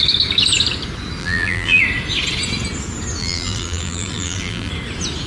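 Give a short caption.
Several birds chirping and singing.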